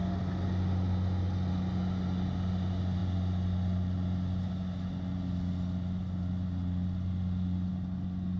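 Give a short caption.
Kubota DC70 rice combine harvester's diesel engine running steadily with a deep, even hum as it harvests.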